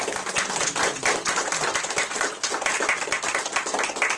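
A small group of people applauding, with dense, fast hand claps throughout.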